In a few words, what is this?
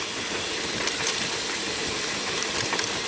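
wind and tyres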